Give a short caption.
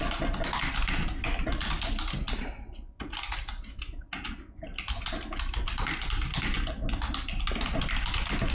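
Typing on a computer keyboard.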